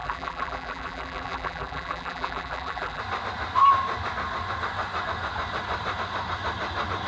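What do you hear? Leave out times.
Three-cylinder Gresley A3 steam locomotive Flying Scotsman working its train, its fast, even exhaust beats growing steadily louder as it approaches.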